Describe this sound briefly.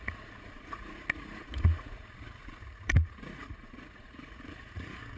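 Dirt bike engine running and rising and falling in pitch as it rides a rough dirt trail. Frequent sharp knocks and clatter over the bumps are the loudest sounds.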